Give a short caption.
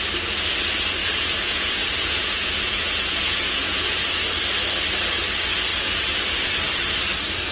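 Cubed pork sizzling in a wok over a gas flame as its fat starts to render out.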